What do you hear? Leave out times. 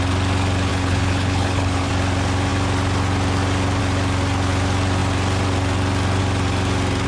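Toro Recycler Personal Pace walk-behind mower's Kohler XT675 single-cylinder engine running steadily at speed.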